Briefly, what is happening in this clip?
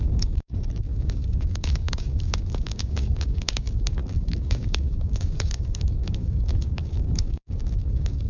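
Wood fire crackling: a dense run of small pops and snaps over a low rumble.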